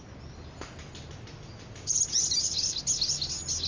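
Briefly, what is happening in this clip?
Male olive-backed sunbird singing.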